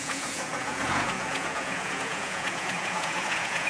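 Miniature steam locomotive chuffing past with rapid, even exhaust beats over a steady steam hiss, with a louder burst about a second in.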